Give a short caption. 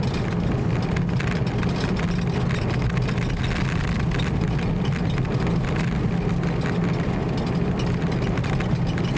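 The air-cooled 652 cc flat-twin engine of a 1982 Citroën Visa II Spécial running steadily while the car drives along, heard from inside the cabin.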